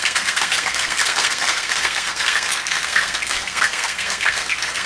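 An audience applauding steadily, many hands clapping at once.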